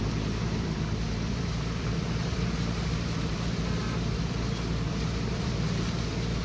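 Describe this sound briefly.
Vehicle engine running with road and rain noise, heard from inside a moving vehicle.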